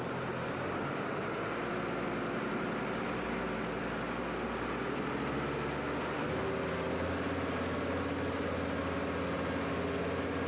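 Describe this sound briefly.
Small SAME tractor's diesel engine running steadily under load as it pulls and drives a feed mixer wagon discharging the cows' ration.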